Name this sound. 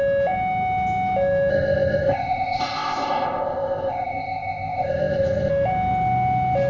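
crossing alarm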